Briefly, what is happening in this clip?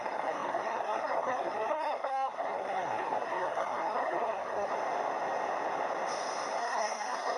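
ESU DCC sound decoder in a model HST power car playing a recorded HST diesel engine sound, running steadily.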